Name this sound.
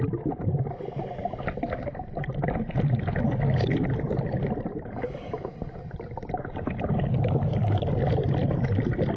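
air bubbles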